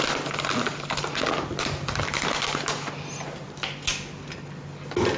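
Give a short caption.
Crinkling and rustling of a plastic bag of semolina as it is handled and poured into a glass mixing bowl.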